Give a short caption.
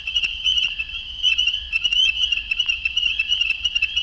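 Ornate chorus frogs calling: a regular series of sharp, repeated chirp notes, played back from a vinyl record of field recordings.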